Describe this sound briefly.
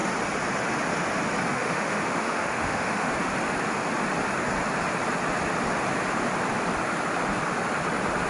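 Fast-flowing river rushing past in a strong current: a steady rush of water.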